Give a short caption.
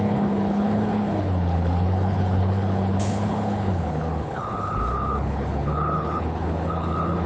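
CAT 966H wheel loader working: its diesel engine revs up and eases off in several long surges, while its reversing alarm beeps in a regular series, in two spells, as it backs away.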